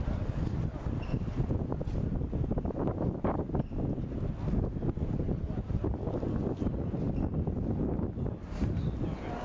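Wind buffeting the microphone: a loud, low, gusting rumble that rises and falls unevenly.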